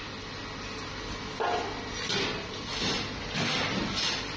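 Metal pieces being handled in a workshop: a run of short knocks and scrapes, about five of them, starting about one and a half seconds in and coming roughly every half second.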